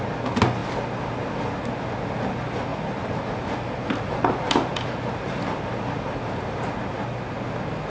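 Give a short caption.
A few sharp clicks and taps as hand tools and the opened plastic housing of an angle grinder are handled.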